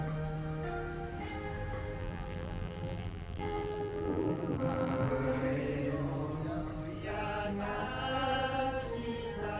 永康公園, Taoyuan City - learning to sing Japanese songs
A group of old people are learning to sing Japanese songs, in the Park, birds sound